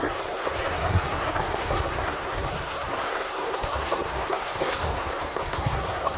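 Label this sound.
stream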